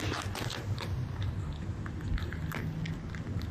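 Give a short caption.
Footsteps crunching on loose gravel and dirt, irregular crackly steps, with a faint low hum underneath.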